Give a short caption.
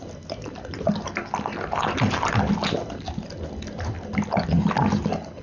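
Pit bull eating raw meat close to a microphone: irregular wet chewing, smacking and licking sounds.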